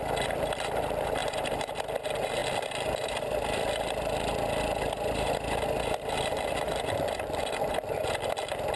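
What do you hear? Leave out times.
Go-kart's small engine running steadily as the kart drives over grass, heard close up from a camera mounted on the kart.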